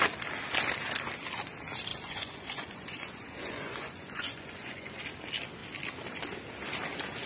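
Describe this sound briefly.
Goat tearing and chewing leafy branches: faint, irregular rustling and crunching with many scattered clicks.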